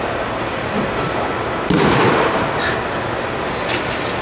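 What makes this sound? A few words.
baseball pitch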